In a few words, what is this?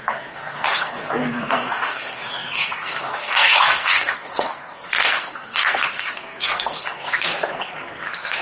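bird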